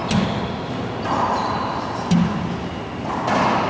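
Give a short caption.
Racquetball rally.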